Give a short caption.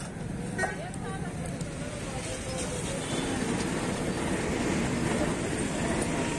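Busy street-market din.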